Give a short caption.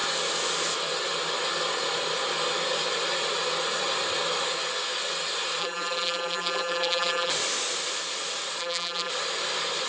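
Narrow-gauge steam locomotive standing still with a steady, loud hiss of escaping steam.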